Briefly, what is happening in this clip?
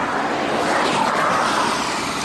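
Road traffic noise.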